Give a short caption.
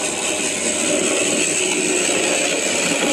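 Model railway train running on the track.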